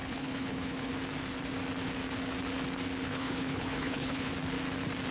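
Steady hum and hiss of an old film soundtrack, with a couple of faint clicks and no other sound.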